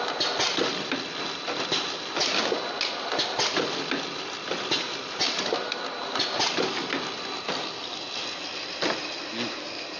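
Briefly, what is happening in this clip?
Automatic servo piston filling machine for 1 L engine oil running: a steady mechanical hum.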